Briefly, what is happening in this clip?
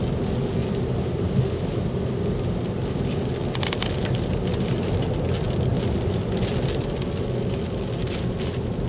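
Car driving on a wet road, heard from inside the cabin: a steady rumble of engine and tyres with a wavering engine hum. Scattered sharp ticks of rain striking the windshield.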